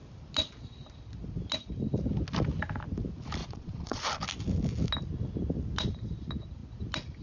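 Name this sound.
hammer and chisel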